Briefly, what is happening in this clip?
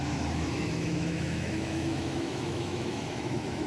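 Diesel intercity coaches (Zhongtong and Yutong) driving past one after another on a wet road. Each engine's low drone rises and falls in pitch as the bus goes by, over a steady hiss of tyres on the wet road.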